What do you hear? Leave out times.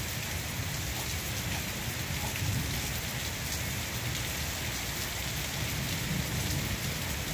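Steady rain hissing.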